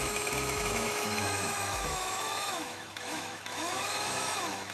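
Cordless mini chopper's small electric motor spinning its blade in an empty bowl: a steady whine that winds down about three seconds in, then spins up again for about a second and winds down near the end. It runs only while the button is held down and stops when the button is released.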